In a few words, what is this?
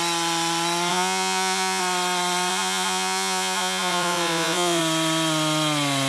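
chainsaw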